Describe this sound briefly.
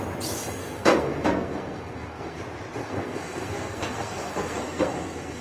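Loaded freight tank wagons rolling past on the rails, with irregular clanks and knocks from the wheels and couplings.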